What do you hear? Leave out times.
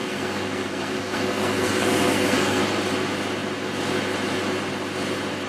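Boxford metalworking lathe running with a steady hum, its chuck spinning a brake caliper guide pin while emery cloth is held against the pin to polish off hardened grease.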